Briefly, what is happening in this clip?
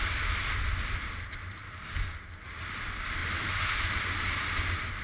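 Mountain bike tyres rolling fast over a dirt and leaf-strewn trail, a hiss that rises and falls with speed, with wind rumbling on the helmet camera's microphone and a few knocks from bumps.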